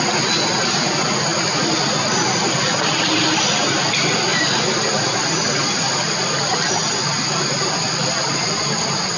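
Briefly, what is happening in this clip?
Steady chorus of insects buzzing at two high pitches without a break, with a few faint short clicks now and then.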